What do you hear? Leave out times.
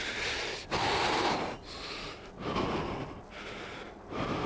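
A person panting hard.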